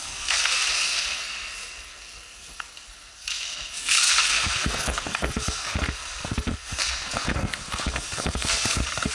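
Ice hockey skate blades scraping and cutting the ice, a hiss that swells shortly after the start and again from about three and a half seconds in. From then on it is joined by rapid, irregular low thuds and knocks as the camera is jostled in play.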